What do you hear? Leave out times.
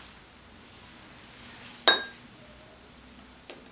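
Wooden spoon knocking and tapping against a small glass bowl while stirring powder.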